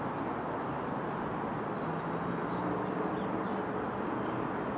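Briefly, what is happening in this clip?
Steady outdoor background noise: a low hum of distant traffic, with a few faint high chirps.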